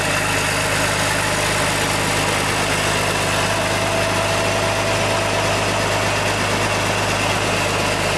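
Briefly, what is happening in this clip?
Mercedes-Benz MB trac 1800 Intercooler tractor's turbocharged diesel engine idling steadily with the tractor standing still, a steady high whine over the low engine note.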